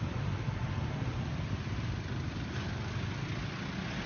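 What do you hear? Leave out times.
Steady street traffic noise dominated by low engine rumble, with motorbikes running close by.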